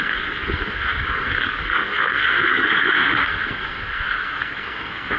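A dog wading off the bank into pond water and swimming out, splashing and churning the water, loudest about one to three seconds in.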